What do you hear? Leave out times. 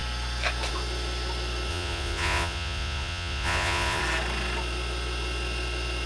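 IBM AT computer running with its MiniScribe 6053 hard drive spinning: a steady hum.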